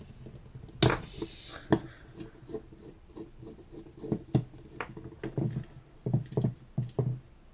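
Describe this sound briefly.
Screwdriver working screws out of a lever lock's metal case, with scattered irregular clicks, scrapes and small metallic knocks as the lock parts are handled on a desk.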